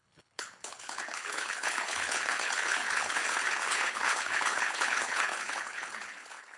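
Audience applause in a concert hall: after a moment of near quiet, many people start clapping together just under half a second in, the applause holds steady, then fades away near the end.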